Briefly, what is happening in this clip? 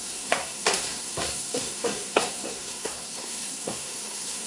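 Vegetables, egg and chicken sizzling steadily in a pan on high flame while being stir-fried, the spatula knocking and scraping against the pan at irregular moments.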